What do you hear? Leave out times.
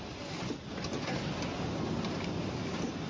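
Ultrasonic paper-banding machine on an apple packing line running in cycles.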